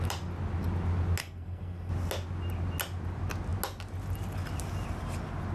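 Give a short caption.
Copper-tipped pressure flaker pressing flakes off the edge of a Texas tab preform.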